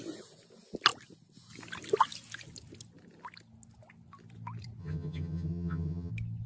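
Water trickling and dripping with sharp clicks and light knocks as a wet stream pebble is handled, two clicks louder than the rest in the first half. A low steady hum rises about halfway through.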